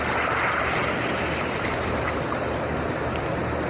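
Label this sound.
ocean waves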